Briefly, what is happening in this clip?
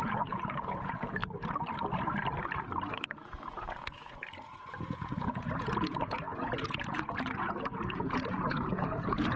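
Muffled underwater rushing and bubbling picked up by a camera in a waterproof housing.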